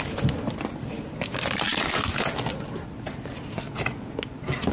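Foil wrapper of a trading-card booster pack crinkling for about a second, about a third of the way in, followed by a few soft clicks of cards being handled.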